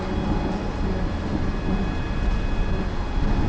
Tallinn, trolleybus stop at Balti jaam
Inside/outside sound - the sound inside of an empty trolleybus driving from Baltijaam (Tallinns main train station) to the next stop.
19 April 2011, 23:50